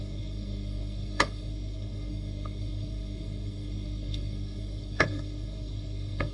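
A metal ladle clicks sharply against the rim of a soup pot three times, about one and a half, five and a half and six and a half seconds in, as foam is skimmed off the simmering broth. A steady low hum runs underneath.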